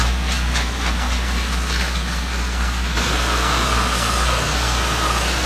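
Pressure washer running, a steady low drone under the hiss of water spray. A thin steady whine joins in about three seconds in.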